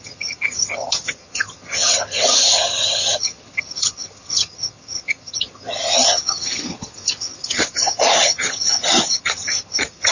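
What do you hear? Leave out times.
A person chewing and crunching food while eating by hand, with many small irregular mouth clicks and crunches.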